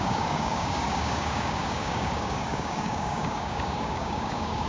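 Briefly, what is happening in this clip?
Electric commuter train running across a long river bridge, a steady rumbling run that slowly fades as the train pulls away.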